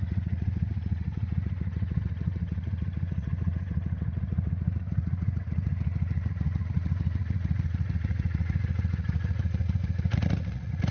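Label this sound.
motorcycle engine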